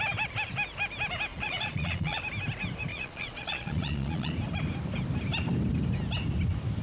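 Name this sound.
stilt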